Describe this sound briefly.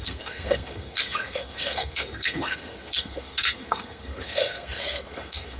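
Eating sounds: chewing of chicken curry and rice, in irregular short clicks, with fingers mixing rice on the plate.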